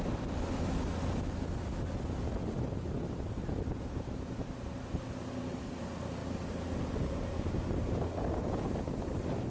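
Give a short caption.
Glass-bottom tour boat's engine running steadily under way, a low drone with water rushing past and wind buffeting the microphone.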